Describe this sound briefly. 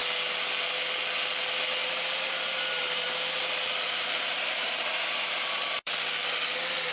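Electric angle grinder with an abrasive disc running steadily, grinding rust and brake dust off a rear brake drum and brake backplate.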